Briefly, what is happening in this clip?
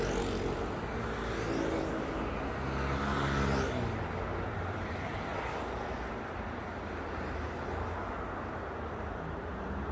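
Road traffic: a steady low rumble of vehicles.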